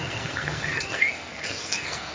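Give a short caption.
Small birds calling softly.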